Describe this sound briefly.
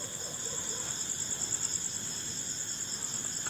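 Crickets chirping in a steady, continuous high-pitched chorus.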